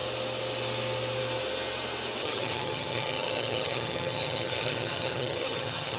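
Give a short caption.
Table saw running and cutting 3/4-inch plywood panels.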